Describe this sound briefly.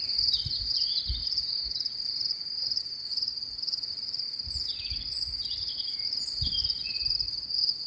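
Crickets trilling in one steady, unbroken high-pitched band.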